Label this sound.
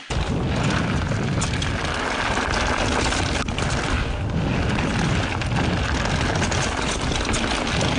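mountain bike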